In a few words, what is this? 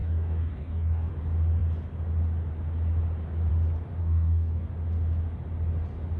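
footsteps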